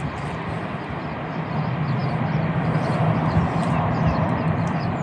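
Steady low rumble and hiss of background noise, with a faint low hum that grows a little louder past the middle.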